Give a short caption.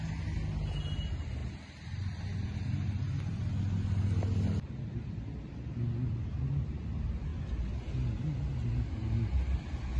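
Road traffic on a wet street.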